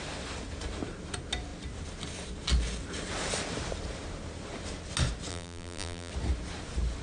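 Scattered light metal clicks and handling noise as the spring-steel retaining clip is worked onto the pad pins of a Porsche 944 front brake caliper, with one sharper click about two-thirds of the way through.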